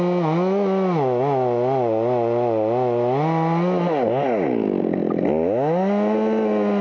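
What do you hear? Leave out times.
Two-stroke chainsaw running hard and cutting, its engine pitch wavering up and down as the chain loads in the wood.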